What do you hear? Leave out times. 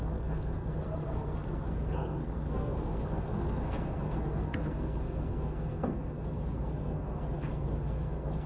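Fishing boat's engine running steadily, a low drone with a few faint knocks over it.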